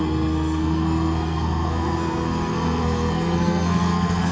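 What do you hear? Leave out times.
Komatsu wheel loader's diesel engine running steadily while the machine holds a slung boulder.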